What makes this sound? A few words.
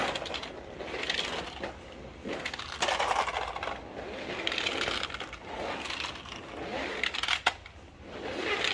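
toy truck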